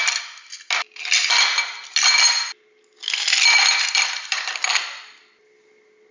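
Ice cubes tipped from a container into a stemless glass, clattering and clinking against the glass and each other in three bursts.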